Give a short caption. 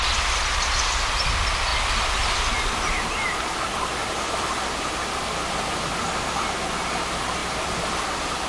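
Water running down a series of low stone steps in a small channel: a steady rushing.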